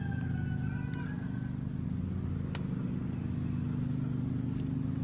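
A steady low mechanical drone, like an engine running, holding one even pitch throughout.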